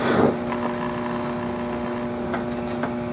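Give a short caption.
Steady electrical hum with faint rubbing and short scrapes as hands shift a checkered walnut rifle stock and work a hand checkering tool along its grip.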